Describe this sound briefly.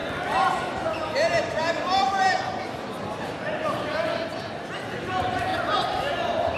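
Spectators and coaches talking and calling out over each other at a wrestling match.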